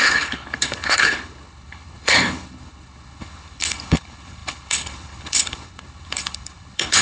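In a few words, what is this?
scissors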